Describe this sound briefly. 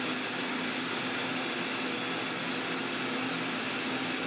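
Mitochiba CH 100 electric food chopper: a light knock as the motor head is set on the bowl.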